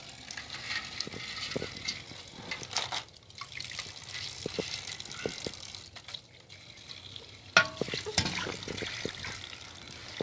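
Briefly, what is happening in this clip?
Crabs being washed by hand in an aluminium pot under a running outdoor tap: water trickling and splashing.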